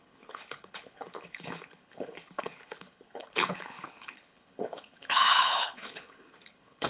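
Person drinking from a plastic water bottle: faint gulps and small mouth and bottle clicks, then a short breathy exhale about five seconds in as the bottle comes away from the mouth.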